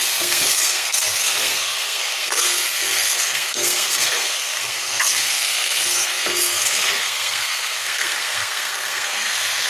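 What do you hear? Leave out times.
Potato, pea and paneer curry sizzling in a metal kadai while a metal ladle stirs it, scraping and clinking against the pan.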